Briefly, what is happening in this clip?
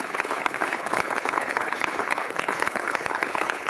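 Audience applauding: dense, steady clapping that keeps up without a break.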